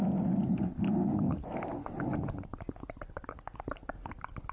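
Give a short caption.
A fluffy makeup brush is swept over a foam microphone windscreen right at the mic.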